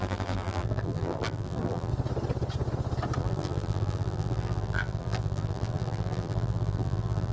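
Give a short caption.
Farm tractor diesel engine running steadily under load while tilling.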